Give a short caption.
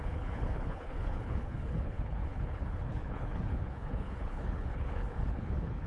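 Loud, steady wind rush buffeting the microphone of a mountain bike speeding down a road descent.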